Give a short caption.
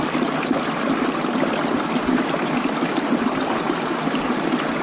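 Small mountain creek running over rocks with a little cascade: a steady babble of water.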